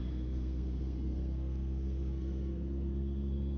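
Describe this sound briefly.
Motorcycle engine running steadily at cruising speed, heard from a camera mounted on the bike, with a constant rush of wind and road noise.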